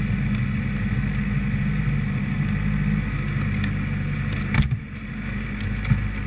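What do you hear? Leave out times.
Honda CBR600RR's inline-four engine idling steadily, heard close up from the bike.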